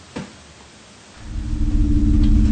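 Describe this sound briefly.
A short click.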